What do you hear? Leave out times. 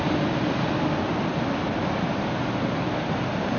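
Steady rumble and hiss of a Berlin S-Bahn train running along the elevated viaduct, mixed with city traffic.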